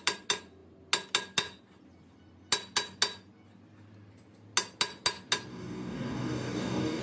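Hammer blows on a steel ring fitted over a truck rear axle shaft held in a lathe, driving it onto the shaft. The blows come in four quick bursts of three or four sharp metallic strikes each, with short pauses between them; a steady noise comes up near the end.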